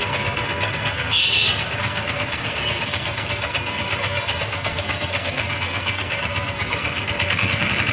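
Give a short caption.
Busy street traffic: engines running steadily.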